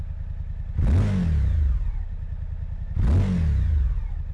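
Motorcycle engine idling with two sharp throttle blips about two seconds apart, each revving up and dying back to idle.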